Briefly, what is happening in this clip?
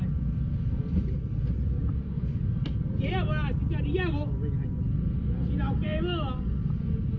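Busy outdoor market ambience.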